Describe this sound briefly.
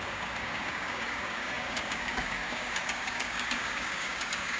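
O scale model steam locomotive, a mid-1940s F. W. Gresham Wabash J-1 Pacific, running along the layout track: a steady mechanical whir from its drive with many small clicks of wheels on the rails.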